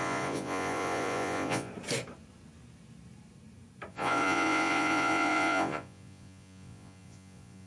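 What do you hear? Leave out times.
Cricut Maker cutting machine's motors whirring in runs of steady pitched tones, broken by three short pauses, as it draws the cutting mat in, moves the cutting carriage and feeds the mat back out.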